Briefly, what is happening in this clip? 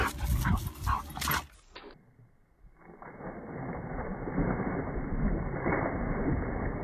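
A dog running through long dry grass.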